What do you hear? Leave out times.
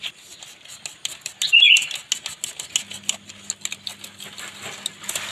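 Mustard green leaves rustling and stems crackling as the plants are handled and cut at the base with a utility knife, with many small irregular clicks.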